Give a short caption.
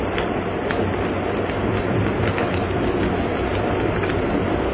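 Oil sizzling steadily in a paniyaram pan as kuzhi paniyaram batter fries in its wells, with scattered small crackles.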